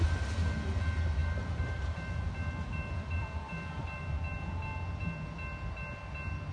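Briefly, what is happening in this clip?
Freight train tank cars and covered hopper cars rolling past.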